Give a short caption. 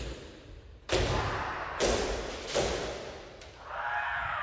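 Kendo practice in a large wooden-floored hall: about a dozen sharp cracks of bamboo shinai striking armour and barefoot stamping on the floor, several pairs at once, each echoing in the room.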